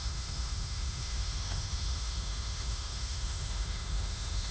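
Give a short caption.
Breath blown by mouth into the valve of an inflatable sleeping pad.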